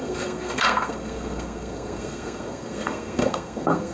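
A sharp metallic clink about a second in, then a few lighter knocks near the end, as the motorcycle's rear wheel is handled and worked loose in the swingarm once the chain is off.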